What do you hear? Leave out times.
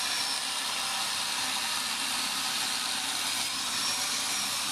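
Angle grinder with an abrasive disc grinding the steel head of a ball peen hammer held in a vise.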